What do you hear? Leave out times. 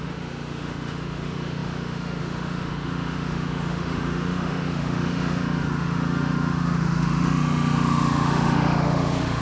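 A motor vehicle's engine drone growing steadily louder as it comes close.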